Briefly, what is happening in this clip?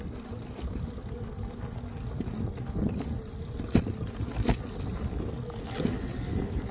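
Electric bike ridden over rough off-road ground.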